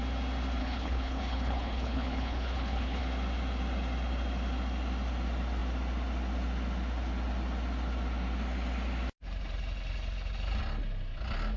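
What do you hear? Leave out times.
Diesel engine of a loaded light truck running hard as it works to climb a muddy slope.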